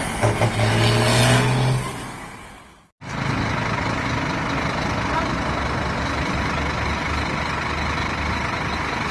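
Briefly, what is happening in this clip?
Diesel truck engine pulling away close by, its pitch climbing several times in steps as it goes up through the gears, getting louder as it passes.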